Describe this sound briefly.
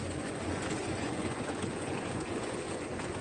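Märklin HO model of a DB V60 diesel locomotive pulling away from a standstill with a string of hopper wagons. Its electric motor runs and the wheels rattle along the track, with scattered sharp clicks. The sound eases slightly as the train moves off.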